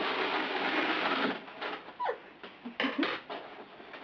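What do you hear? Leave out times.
Wrapping paper and plastic wrap on a large gift box being pulled, crumpled and torn by hand. A dense crackling rustle comes first.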